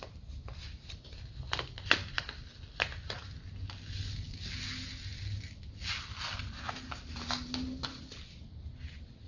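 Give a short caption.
Small plastic zip bag of AB square diamond-painting drills being opened and handled: crinkling plastic with sharp little clicks.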